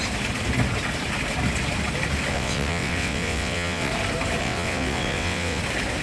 This was quite a surprise. I've occasionally seen Greater Spotted Woodpeckers in the gardens here but they've never stayed long. This is the first time I've heard one actually drumming. It's found a particularly resonant spot in the tall sycamore visible from the bedroom window and has been busy two mornings in a row. Is it really staking out a territory in the neighbourhood? Definitely welcome. The running water sound is a neighbour's water feature, which is constantly present. I wish it would get switched off every now and again.